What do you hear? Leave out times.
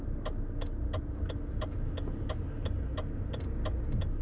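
Inside a truck cab.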